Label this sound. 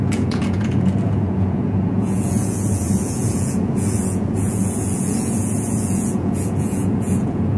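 spray can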